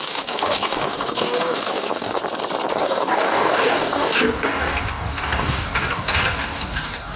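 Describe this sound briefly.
Socket ratchet working a brake caliper carrier bolt on a BMW E39 rear hub. First come scattered metal clinks and knocks as the wrench is fitted.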